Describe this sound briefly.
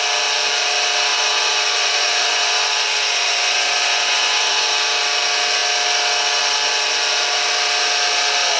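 Milling machine spindle running a tiny 1.5 mm end mill as it cleans up the inside edges of a cast pocket, a steady whine with a fine cutting hiss.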